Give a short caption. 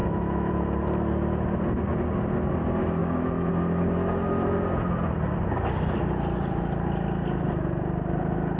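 Go-kart engine running hard, heard close up on board, its pitch rising and falling as the kart speeds up and slows through the corners.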